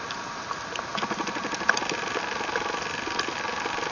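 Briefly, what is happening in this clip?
Underwater sound over a shallow reef: a continuous crackle of many small clicks over a faint steady hum, with a few sharper clicks.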